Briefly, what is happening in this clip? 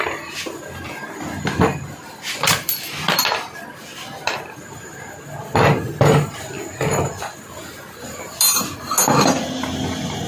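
Metal starter-motor parts (armature, solenoid and housing) clanking and clinking as they are handled and set down, a dozen or so irregular knocks and taps.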